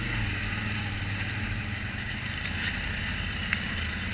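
ATV engine running steadily as the quad rides along a dirt trail, with a couple of faint clicks about two and a half and three and a half seconds in.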